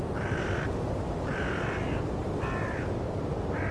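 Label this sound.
crow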